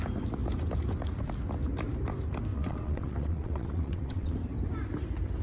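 Running footsteps, a quick, even string of about four steps a second, over a steady low rumble.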